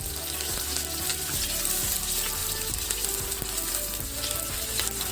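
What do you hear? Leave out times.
Sliced shallots, garlic and onion sizzling in hot oil in a metal wok, with a spatula scraping and stirring them in frequent clicks.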